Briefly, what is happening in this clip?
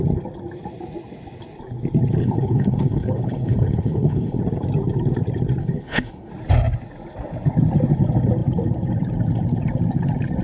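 Scuba breathing through a regulator underwater.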